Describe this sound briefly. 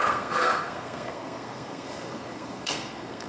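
Hard breaths of air blown out through the mouth in a breathing exercise.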